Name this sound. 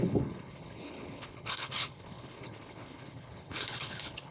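insects, ramrod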